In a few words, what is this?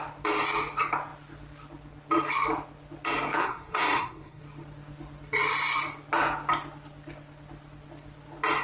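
spatula and pan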